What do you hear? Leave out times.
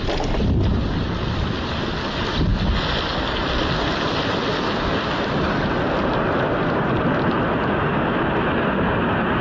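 Mountainside demolition blasting.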